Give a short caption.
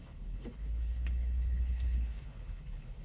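Low rumble of a Hyundai Veracruz heard from inside the cabin as it creeps forward at low speed.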